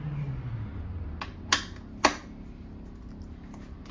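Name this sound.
hand tool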